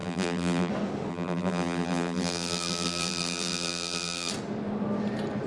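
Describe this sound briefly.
Handheld right-angle power screwdriver whining as it runs bolts into a motorcycle engine crankcase.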